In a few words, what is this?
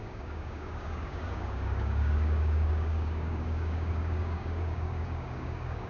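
vehicle engine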